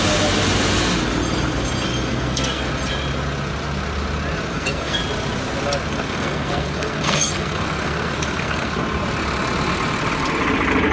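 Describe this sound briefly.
Tractor diesel engines working hard in a tug-of-war.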